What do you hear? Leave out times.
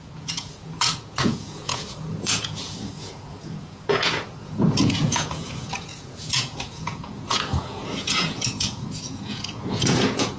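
Plastic LEGO bricks and parts being handled and knocked against each other and the desk: irregular sharp clicks and clacks.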